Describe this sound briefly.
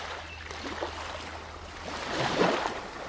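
Aquarium ambience.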